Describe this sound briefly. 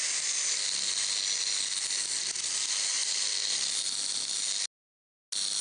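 Angle grinder running with its disc on steel, grinding down the lumpy TIG weld on the inside of a cold-bent steel handrail scroll: a loud, steady high whine.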